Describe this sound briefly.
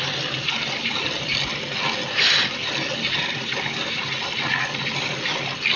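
Milk squirting from hand-pulled teats into a steel pail: a continuous hiss of liquid streams hitting the milk.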